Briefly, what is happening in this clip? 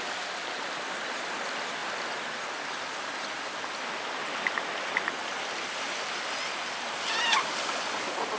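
A steady hiss of background noise.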